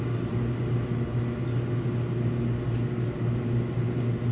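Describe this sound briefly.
Inside a Seoul Subway Line 4 electric train car: a steady low hum from the car's equipment while it stands at the platform.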